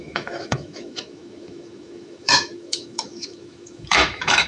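Kitchen crockery and cutlery being handled: a few light clicks, a sharp clink about two and a half seconds in, and a couple of louder clatters near the end, over a faint steady hum.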